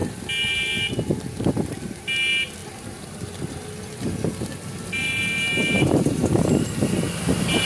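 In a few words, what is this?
vehicle horn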